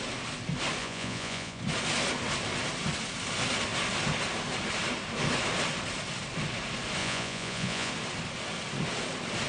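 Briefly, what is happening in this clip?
Severe thunderstorm outflow: strong gusting wind and heavy, wind-driven rain, heard from inside a car, with rain hitting the car and the wind swelling and easing in gusts.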